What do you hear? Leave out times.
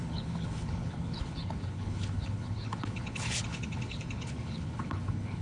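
Outdoor ambience: small birds chirping faintly over a steady low hum.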